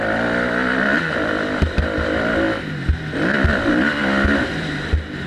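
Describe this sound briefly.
Motocross bike engine revving hard as the rider rides a dirt track. The pitch rises and falls off several times as the rider accelerates and eases off, with short knocks from the rough ground.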